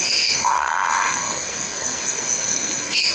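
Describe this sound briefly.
A male Boana multifasciata tree frog gives its territorial call, aimed at a rival male nearby.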